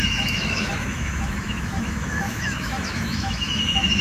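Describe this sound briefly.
Birds chirping and calling around a river.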